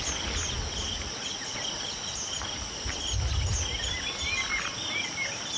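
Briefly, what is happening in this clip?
Steady insect chorus, a shrill continuous sound in two high bands.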